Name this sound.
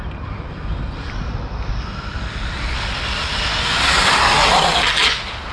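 RC car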